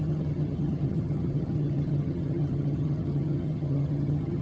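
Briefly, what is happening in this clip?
Steady cabin rumble of a Boeing 777-300ER in flight, heard from a window seat beside its GE90 engine: engine noise and airflow over the fuselage.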